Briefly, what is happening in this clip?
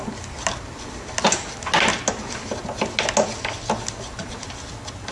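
Plastic nylock knob being turned by hand onto a lawn mower's handle bolt: scattered light clicks and rattles from the knob, handle and cables.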